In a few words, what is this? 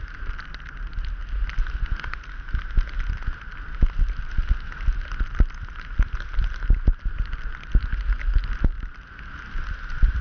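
wind noise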